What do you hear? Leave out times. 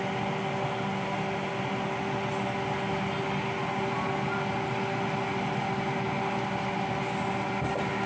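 Steady hum and hiss of a kitchen fan motor running.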